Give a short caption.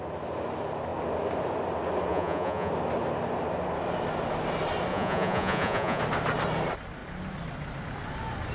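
A low steady hum.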